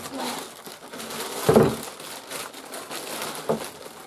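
Clear plastic wrapping crinkling and rustling as it is pulled off a plastic chair seat shell, with a dull thump a little under halfway through.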